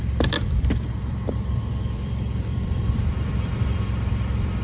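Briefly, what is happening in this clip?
Boat motor running steadily with a low hum while under way.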